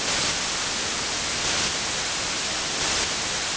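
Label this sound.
static noise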